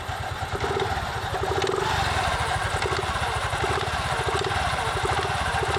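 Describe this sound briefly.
Yamaha Fino 125's single-cylinder four-stroke engine idling steadily with the CVT cover off, belt and pulleys exposed.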